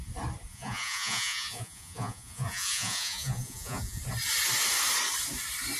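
Steam locomotive working slowly past, its exhaust chuffing in a steady rhythm with bursts of hiss from the open cylinder drain cocks. About four and a half seconds in, the hiss swells into a loud, continuous rush of steam as the engine draws level.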